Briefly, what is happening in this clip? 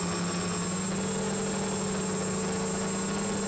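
Muffled hum of a quadcopter's four Turnigy D2830 1000KV brushless motors and propellers in flight, heard from the onboard camera. The pitch shifts a little now and then as throttle changes, with a thin steady high whine over it.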